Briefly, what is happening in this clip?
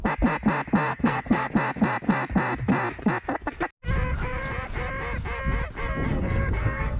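Duck calls blown hard in the loud single-reed style.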